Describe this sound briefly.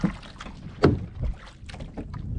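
Irregular knocks and taps on a wooden outrigger boat as freshly caught skipjack tuna are taken off a multi-hook lure, over a low rumble of wind on the microphone.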